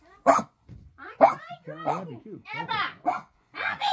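A dog barking, with sharp barks about half a second and one and a half seconds in.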